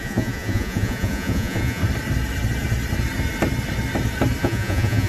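Ryobi cordless drill driving a drywall screw through a hinge into wood without a pilot hole: the motor whines with a slight rise in pitch, and irregular clicks come as the screw goes in hard.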